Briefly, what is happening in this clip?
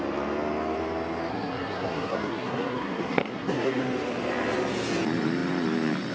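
Racing motorcycle engines at high revs, their pitch rising and falling as the bikes accelerate, brake and pass. Several clips are spliced together, so the engine sound changes abruptly a few times.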